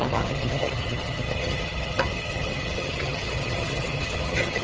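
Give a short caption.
Wooden spoon stirring a tomato sauce in a frying pan: scrapes and clicks of the spoon against the pan over a steady sizzle of the sauce frying.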